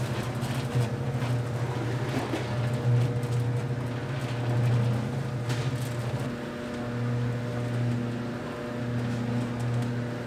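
Electric motor of a stainless-steel mixing machine humming steadily while blood-soaked glass noodles are mixed for blood sausage, with a few faint clicks of wet handling.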